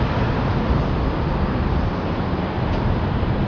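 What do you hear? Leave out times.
Steady low rumbling street noise outdoors, dense and strongest in the bass, with no clear single event.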